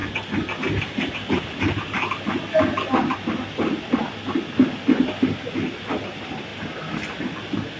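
Automatic bouillon cube wrapping machine running, a steady rapid clatter of about four to five knocks a second over a constant hiss.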